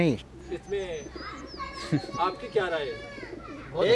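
Several men's voices talking over one another, with birds calling in the background.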